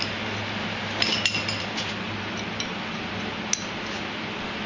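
Light metallic clinks of hand tools (socket extensions and an Allen wrench) against a motorcycle fork leg as its damper-rod bolt is being broken loose. There is a quick cluster of ringing clinks about a second in, scattered small taps, and one sharp click near the end.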